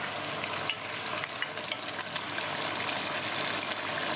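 Chicken adobo boiling in a pot, the sauce bubbling and crackling steadily with a dense patter of small pops.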